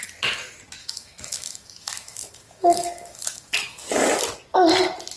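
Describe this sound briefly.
Plastic wrapping crinkling and tearing in scattered short rustles and clicks as small juice cartons and their straws are handled.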